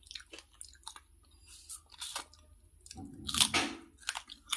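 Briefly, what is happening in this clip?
Close-up chewing and crunching of rice and fried katla fish eaten by hand, with scattered wet mouth clicks and smacks.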